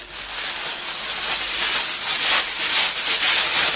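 Plastic bag rubbed over the dry terra sigillata slip on a small clay vase, polishing it up to a shine: a dry, hissy rubbing that rises and falls.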